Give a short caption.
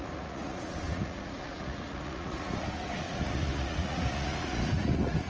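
A train running past.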